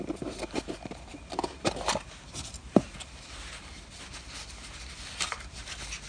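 A small cardboard jewellery box being opened by hand: soft scuffs and rustles as the lid is worked off, a sharp tap about two and a half seconds in, then quieter handling of the cloth pouch inside.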